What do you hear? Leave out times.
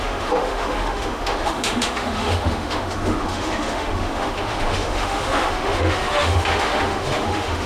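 Inground hydraulic passenger lift in operation: a steady hum from the machinery while the car travels.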